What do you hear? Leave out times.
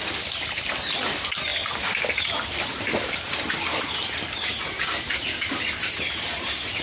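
Pigs eating from feed bowls: irregular wet chomping with short clicks and knocks of snouts against the bowls.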